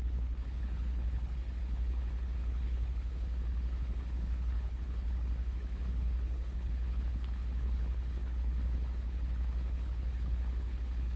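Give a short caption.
Steady low hum with faint hiss, unchanging throughout: the background noise of an old film soundtrack.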